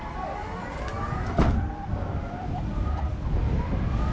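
Electric pallet jack moving a shrink-wrapped pallet across a truck's cargo floor: a low rumble with squeaks and creaks that slide up and down in pitch, and a sharp knock about one and a half seconds in.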